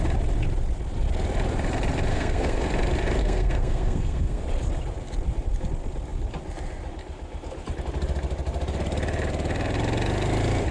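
Motorcycle engine running while riding, a steady low rumble that dips briefly about seven seconds in.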